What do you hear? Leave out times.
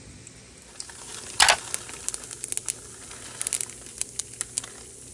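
Pancake-making sounds: batter stirred in a mixing bowl and pancakes sizzling softly in a frying pan, with scattered clinks and knocks of utensils over a low steady hum.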